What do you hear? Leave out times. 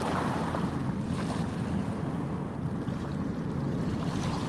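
Ocean surf on a beach: a steady wash of waves.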